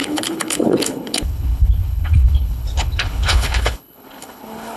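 Light metallic clicks and clinks of a spanner tightening the clamp bolt on a brass battery-terminal isolator switch, over a low rumble. The sound cuts out about four seconds in.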